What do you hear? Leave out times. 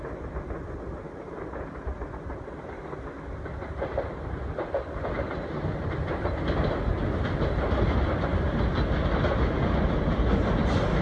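A VIA Rail passenger train passing over a railway bridge, a steady rumble and rail noise.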